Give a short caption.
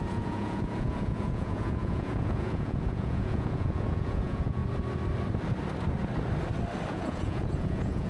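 Go-kart engine running hard under throttle.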